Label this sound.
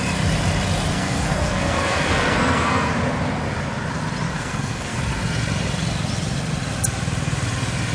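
vehicle engine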